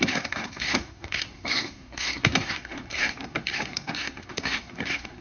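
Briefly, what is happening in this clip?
Hand ratchet wrench clicking in fast runs as small quarter-20 bolts are tightened.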